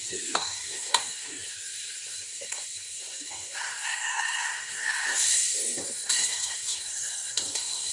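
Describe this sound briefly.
A metal spatula scraping and knocking against a steel wok as chicken stomachs are stir-fried, with sizzling underneath.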